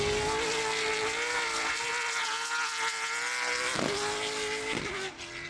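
BMW V8 engine of a Rivet-built Peugeot 205 race car running hard at high revs, its note held steady, with two quick breaks in it about two-thirds of the way through, then dropping in level as the car moves away.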